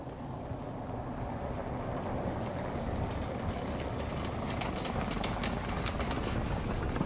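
An SUV driving past on a cobblestone road, its tyres rumbling and clattering over the stones with the engine underneath. The sound swells as it approaches, is loudest with a run of sharp ticks in the middle, then fades as it goes by.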